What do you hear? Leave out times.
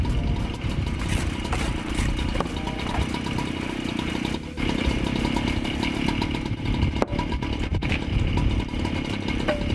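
Strong wind buffeting an uncovered microphone: a loud, gusting low rumble throughout, with a few light clicks and taps of tools on stone.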